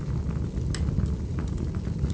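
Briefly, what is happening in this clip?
Wood fire crackling in a fireplace: irregular sharp pops and snaps over a low, steady rumble.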